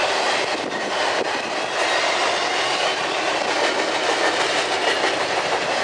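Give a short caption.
Double-stack intermodal container train rolling past at speed: a steady rush and clatter of steel wheels on the rails as the well cars go by.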